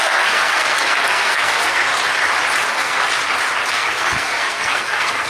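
Congregation applauding, many hands clapping steadily and tapering slightly toward the end.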